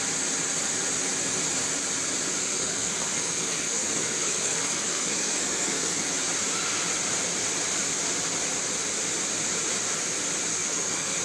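High-speed double twist wire bunching machines running: a steady, loud, high-pitched hiss that cuts off suddenly near the end.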